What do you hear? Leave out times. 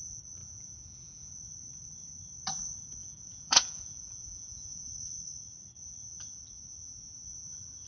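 Crickets chirping steadily.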